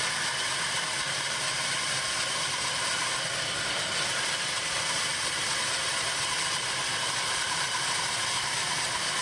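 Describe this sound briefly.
A belt-driven circular saw ripping a long wooden plank, driven by an old Ruston Hornsby diesel engine. Engine and saw run with a steady, unbroken whine that holds its pitch.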